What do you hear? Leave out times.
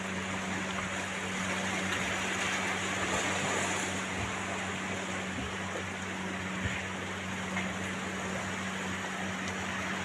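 Steady rushing of sea water and wind, with a low steady hum underneath.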